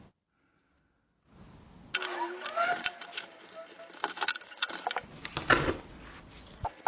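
Rusty VW T25 Syncro brake caliper parts clinking, clattering and scraping against each other and the workbench as they are handled, with a few short squeaks of metal rubbing on metal. It starts about one and a half seconds in.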